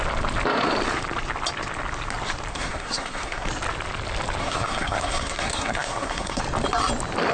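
Boiled red beans tipped from a mesh sieve into a stainless steel basin, landing in a short rush about half a second in and again near the end. Between the pours, light clinks of the sieve and ladle against the metal pots.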